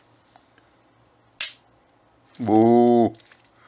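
Toy cap-gun revolver firing a single paper roll cap: one sharp crack about one and a half seconds in. A drawn-out vocal exclamation follows soon after.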